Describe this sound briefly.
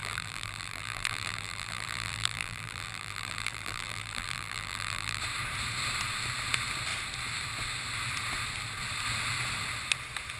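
Windsurf board planing fast over choppy water: a steady rush of water and spray with low wind buffeting on the boom-mounted camera, broken by frequent short, sharp slaps as the board hits the chop.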